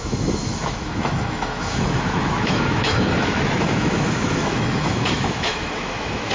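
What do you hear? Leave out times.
Kaze-kko's KiHa 48 diesel railcars running slowly into the station: a steady engine and running rumble, with wheel clacks over the rail joints.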